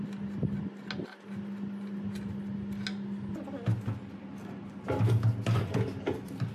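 A few light metallic ticks of wrenches on a bolt over a faint steady hum that stops about three and a half seconds in. From about five seconds in comes a run of heavy metal clanks and knocks, the loudest part, as the V-type air compressor pump is set down and shifted on a steel checker-plate bench.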